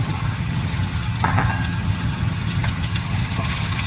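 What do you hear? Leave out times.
Onion, garlic and celery sizzling in hot oil in a frying pan.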